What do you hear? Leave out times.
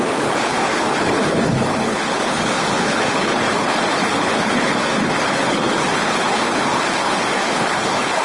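Thunder in two long peals over steady rain.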